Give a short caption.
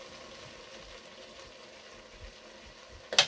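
Raw chicken pieces frying in hot oil in a pot.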